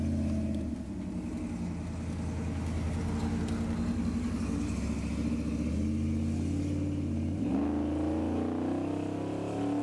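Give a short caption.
Chevrolet Vortec 350 small-block V8 of a 1978 Chevy pickup heard from inside the cab while driving, its engine speed stepping up and down with the throttle.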